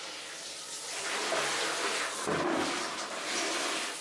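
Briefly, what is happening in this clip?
Water from a handheld shower head running and splashing onto a toy poodle in a plastic basin, with scattered splashes as wet fur is rubbed.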